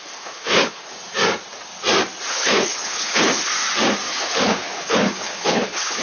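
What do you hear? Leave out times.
LMS Jubilee class steam locomotive 45699 starting away with its cylinder drain cocks open, giving a loud steady hiss of steam.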